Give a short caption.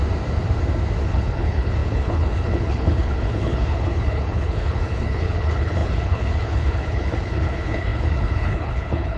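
Inside an E233-series Keihin-Tohoku Line electric train running between stations: a steady low rumble of wheels on rail with a constant whine over it, and a few faint clicks.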